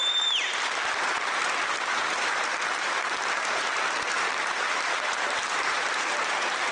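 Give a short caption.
A large audience applauding steadily.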